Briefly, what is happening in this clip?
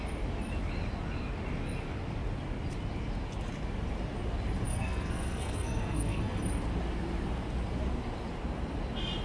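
Street traffic.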